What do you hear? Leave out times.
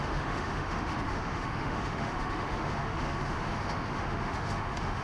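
In-cabin sound of a Honda S2000 cruising at a steady speed: the four-cylinder engine's steady drone mixed with road and wind noise.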